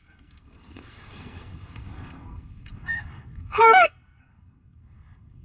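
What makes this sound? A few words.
goose call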